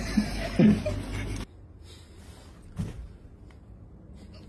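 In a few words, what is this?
laughter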